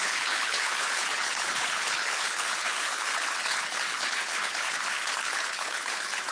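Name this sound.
audience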